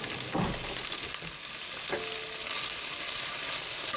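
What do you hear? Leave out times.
Marinated pork ribs sizzling steadily in a frying pan, with scattered knocks and scrapes of metal tongs turning the pieces.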